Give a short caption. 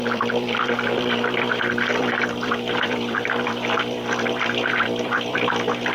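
Gaggia Magenta Plus super-automatic espresso machine faintly spurting and dripping water into a glass from its spout during its initial setup priming, in short irregular splutters over a steady low hum.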